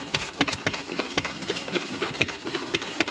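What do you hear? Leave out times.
An engine running steadily with a rapid, even beat of exhaust pulses.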